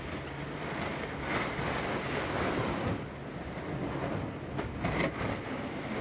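Fibreglass canoe hull sliding over snow as it is towed by a rope, a continuous scraping hiss that swells and fades unevenly, with a few sharper scrapes about four and a half seconds in.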